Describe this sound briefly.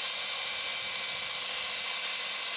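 Homemade outboard motor driven by an old Ryobi 18-volt cordless drill motor, running under load with a steady whine as it pushes an inflatable pontoon boat.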